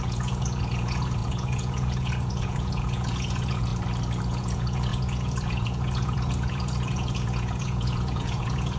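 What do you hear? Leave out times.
Aquarium equipment running steadily: water bubbling and trickling over a constant low pump hum.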